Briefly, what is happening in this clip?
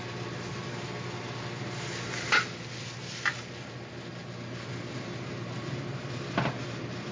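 Steady mechanical hum with three short knocks.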